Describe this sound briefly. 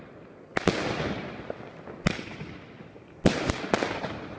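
Lesli Thunder Tales 36-shot salute cake firing shot after shot, each ending in a sharp bang with a long rolling echo.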